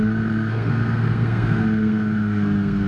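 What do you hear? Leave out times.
Electric motor and propeller of a Skyhunter fixed-wing FPV plane, heard from the onboard camera, running steadily at cruise with a low buzzing drone and a higher motor whine.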